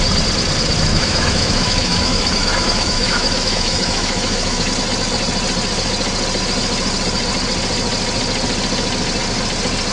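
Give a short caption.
VAZ-2109 engine running, heard from inside the engine bay as a steady mechanical hum.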